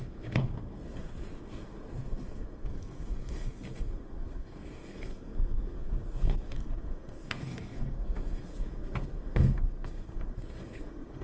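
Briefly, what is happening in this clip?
A heated knife blade pressing and scraping through soft plastic Senko worms on a silicone mat, with a few sharp clicks where the blade meets the mat, over a low rumble.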